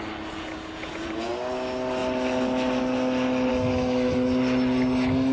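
Electric motor and propeller of a GeeBee R3 radio-controlled model plane in flight, a steady whine that steps up in pitch about one and a half seconds in and grows louder toward the end. The motor is being run in on a 4S battery.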